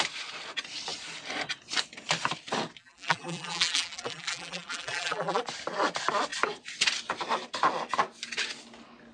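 Metal dough scraper scraping over parchment paper on a wooden board as it is pushed around and under a round loaf of dough, with the paper rustling: a run of irregular scrapes.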